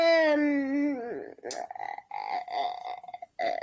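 A child's voice making one long drawn-out sound that falls steadily in pitch, then a string of short broken vocal sounds.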